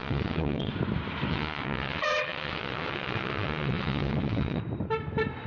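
Street traffic noise with a vehicle horn giving one short toot about two seconds in, then two quick beeps near the end.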